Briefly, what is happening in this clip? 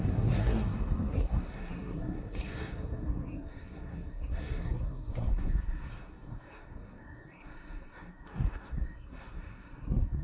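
Wind buffeting a GoPro microphone in gusts while a hiker walks on a moorland path, footsteps thudding regularly.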